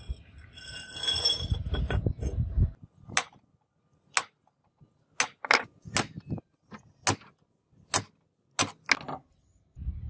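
A steel center punch is struck about ten times in irregular, sharp metallic taps, marking a ring of dimples in the hardened bearing-steel blank to guide drilling. Before the taps there is low rumbling handling noise, and a low rumble starts again near the end.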